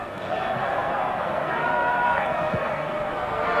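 Football stadium crowd noise: a steady hubbub, with a few voices calling out above it in the middle stretch.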